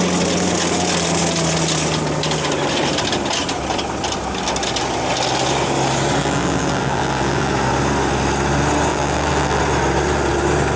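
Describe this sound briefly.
Farm tractor engine running under load while pulling a two-axle slurry tanker with a disc injector through the soil.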